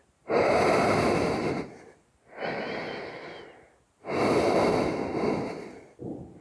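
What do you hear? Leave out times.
A person breathing deeply and audibly while holding a strenuous yoga pose.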